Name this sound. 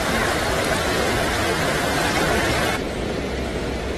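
river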